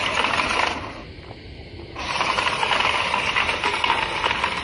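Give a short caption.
Small electric motor and gearbox of a WPL C24-1 1/16-scale RC crawler truck whining as it drives.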